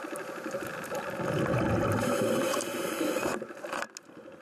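Scuba diver's regulator exhaling, a gurgling rush of bubbles heard through an underwater camera housing, swelling in the middle. Two sharp clicks come about half a second apart near the end, after which it drops much quieter.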